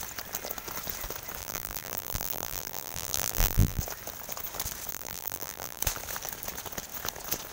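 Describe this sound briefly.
Domestic pigeons cooing close by.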